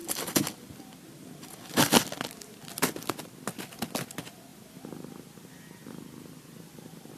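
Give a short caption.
Calico kitten scuffling and pouncing on carpet during play.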